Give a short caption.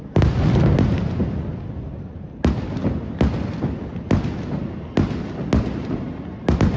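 Aerial fireworks display.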